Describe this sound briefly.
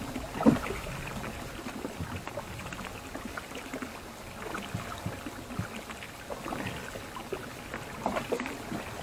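Water splashing and sloshing at the side of a small boat, with scattered knocks and bumps against the hull, as a big grouper is hauled out of the water by hand.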